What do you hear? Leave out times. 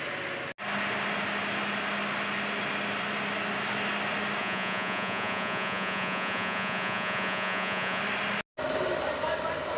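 Fire engine running with a steady hum amid a crowd's indistinct voices.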